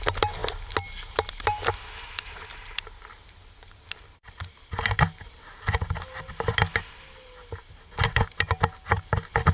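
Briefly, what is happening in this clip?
Snowboard riding down through snow, heard on the rider's action camera: the board scraping and hissing over the snow, and wind rumbling on the microphone, with many sharp knocks and bumps along the way.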